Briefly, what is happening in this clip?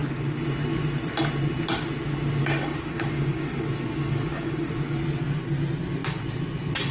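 Metal spoon clinking against a pan and a stone counter.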